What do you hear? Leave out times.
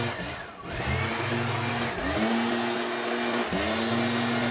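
STIHL backpack leaf blower's small engine running at high throttle.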